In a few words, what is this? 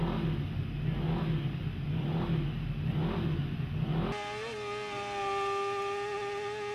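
motorcycle engine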